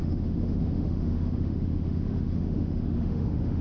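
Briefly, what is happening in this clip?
Harley-Davidson motorcycle's V-twin engine running steadily at cruising speed, heard from the moving bike.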